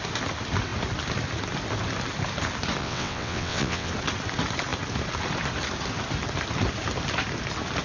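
Hailstorm: a dense, steady hiss of rain and falling hail, broken by frequent sharp knocks of large hailstones striking.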